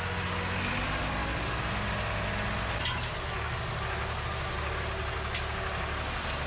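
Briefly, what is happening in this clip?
A farm tractor's diesel engine runs steadily under load, heard from inside the cab while it pulls a disc harrow.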